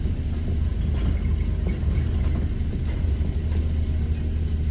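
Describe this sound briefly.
Cabin noise of a bus: a steady low engine drone with rattling and creaking from the bus's fittings.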